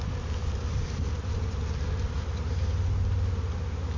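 Swarm of honeybees buzzing in a steady hum around the microphone, with low wind rumble on the microphone.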